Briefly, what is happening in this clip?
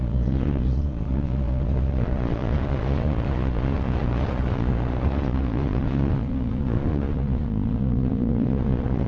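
Sport motorcycle running at highway speed: heavy wind rush on the microphone over the engine's steady drone.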